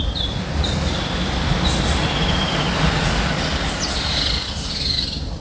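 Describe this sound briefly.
A bird singing.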